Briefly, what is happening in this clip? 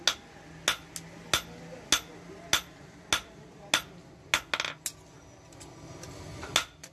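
Hand hammer forging red-hot file steel on a steel anvil block.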